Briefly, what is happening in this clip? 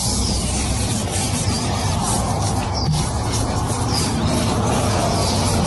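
A gloved hand rubbing wet finish into an end-grain walnut, maple and zebrawood cutting board, a faint repeated swishing of glove over wood.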